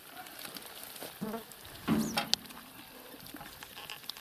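Soft wet crackling and pattering of a heap of small live fish, minnows and crucian carp, flipping on a seine net as they are picked out by hand. A short muffled vocal sound comes about two seconds in, followed by a sharp click.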